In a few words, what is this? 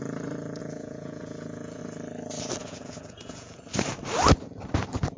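engine, handling noise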